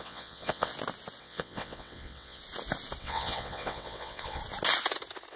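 A rooster pheasant cackling as it flushes, then a single shotgun shot a little over a second later, one sharp crack that is the loudest sound here. Light rustling and crunching of brush and snow underneath.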